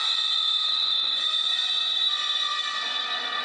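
A horn sounding one long, steady blast made of several tones at once, in a basketball gymnasium.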